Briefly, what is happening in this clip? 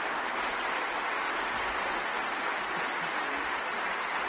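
Large concert-hall audience applauding steadily, an even wash of many hands clapping.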